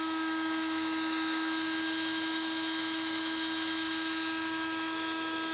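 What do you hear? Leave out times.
Steady electrical hum from the breadboarded converter test setup.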